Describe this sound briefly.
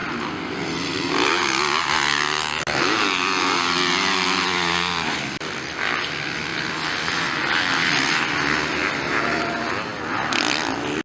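Several motocross bikes racing on a dirt track, their engines repeatedly revving up and dropping back as they accelerate out of corners and over jumps, overlapping one another.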